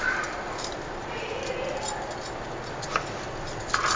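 Kitchen knife slicing chayote (chow chow) on a wooden cutting board: quiet cuts with a few short, sharp clicks and clinks, about one a second.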